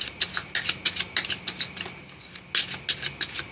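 A deck of Fournier 605 playing cards being cut and handled between two hands: a quick, irregular run of sharp card clicks and snaps.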